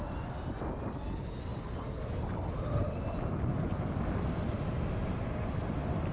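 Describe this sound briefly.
Wind rushing over the microphone and tyre noise from a LiveWire S2 Del Mar electric motorcycle on the move.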